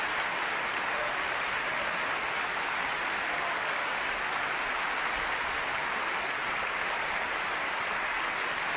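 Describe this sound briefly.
Large audience applauding.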